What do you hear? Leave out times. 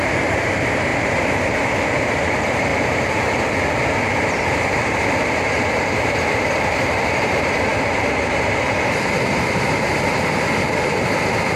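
Steady rushing of floodwater pouring through a dam's open spillway gates and churning in the river below.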